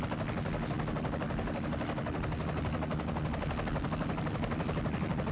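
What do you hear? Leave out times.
Helicopter flying low and hovering, running loud and steady.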